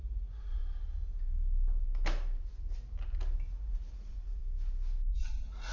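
A door handle and latch clicking as a door is worked open: a few sharp clicks, about a second apart, over a low steady rumble.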